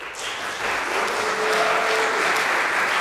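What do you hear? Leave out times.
Audience applause in a concert hall.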